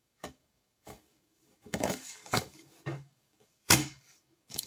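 Irregular light clicks and taps of small objects being handled on a tabletop, several in a row, the loudest about four seconds in.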